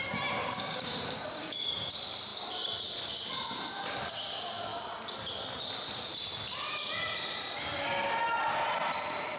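Basketball game play in a gym hall: the ball bouncing on the court and sneakers squeaking in many short, high chirps, with an echoing hall sound.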